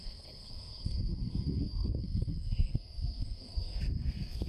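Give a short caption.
Insects chirring steadily in one continuous high trill, with a few short bird chirps.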